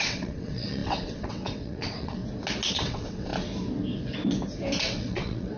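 A plastic water bottle being handled and its cap twisted open, giving scattered sharp clicks and plastic crinkles with a short knock about four and a half seconds in.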